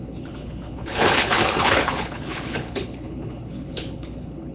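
Plastic bag of shredded cheese rustling and crinkling for about a second, followed by a few faint clicks about a second apart.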